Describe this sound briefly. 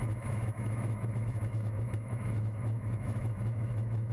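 Steady, loud, muffled low drone of a bicycle ride on wet streets, picked up by a handlebar-mounted GoPro Hero 2: road vibration and wind rumble with almost no high sound.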